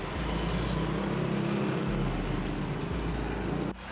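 Engine and road noise of street traffic, heard from a vehicle moving through it, with a steady low hum. About three and a half seconds in, the sound drops off abruptly and continues as quieter street noise.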